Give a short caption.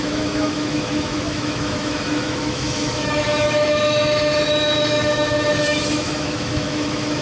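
Twin spindles of a C.R. Onsrud Panel Pro CNC router running with a steady high whine.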